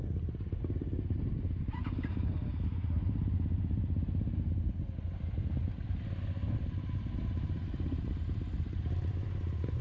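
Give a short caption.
Off-road vehicle engine running steadily at low revs.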